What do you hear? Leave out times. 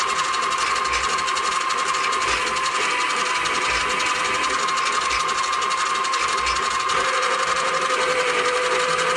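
Benchtop metal lathe running, its motor and spindle giving a steady whine.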